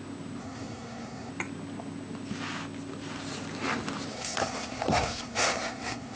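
Spiral-bound sketchbook being handled and turned round on the desk: a run of paper rustles and scrapes, the loudest about four and a half seconds in, over a faint steady hum.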